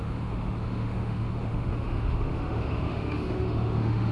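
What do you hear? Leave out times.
Steady low drone of a distant engine, slowly growing louder.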